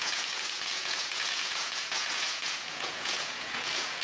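Strings of firecrackers going off in a rapid, continuous crackle of sharp bangs, many a second without a break.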